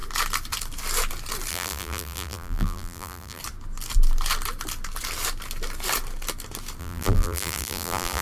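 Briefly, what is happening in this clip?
Foil trading-card pack wrappers crinkling and tearing as packs are ripped open by hand.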